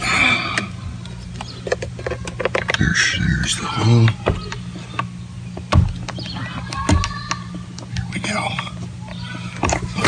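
Scattered small clicks and taps of a small tool and fingers working at the plastic release holes behind a steering-wheel airbag, with one sharp knock about five and a half seconds in.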